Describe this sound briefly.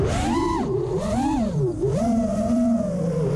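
5-inch FPV quadcopter's brushless motors and propellers whining up close, the pitch swooping up and down again and again as the throttle changes, with a rush of air underneath.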